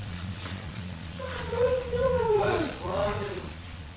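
A person's voice: one long, drawn-out call that holds its pitch with a slight waver and then falls away, followed by a shorter call that rises and falls.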